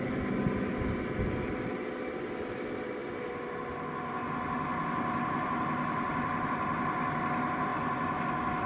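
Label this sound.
mixer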